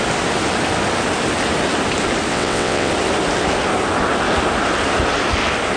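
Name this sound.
rain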